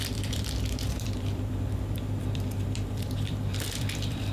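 Small thin plastic bag filled with sauce being twisted and knotted shut by hand: faint, scattered crinkles, with a louder rustle near the end, over a steady low hum.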